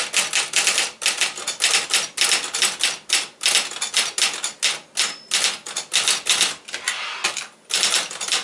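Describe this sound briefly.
Facit 1620 manual portable typewriter being typed on: a fast, uneven run of keystroke clacks as the typebars strike the platen.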